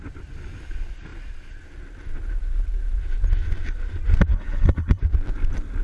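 Wind buffeting the microphone during a paraglider launch, a low rumble that builds as the wing comes up overhead and the pilot runs off the slope. It is broken by three sharp knocks a little past the middle.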